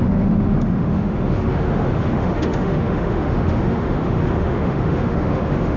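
Steady roar of an Airbus A380 economy cabin in cruise: the even rush of air and engine noise heard from a passenger seat.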